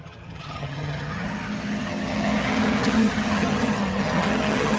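Suzuki Jimny's engine revving up about half a second in and held at high revs under load as the small 4x4 climbs a steep, muddy slope.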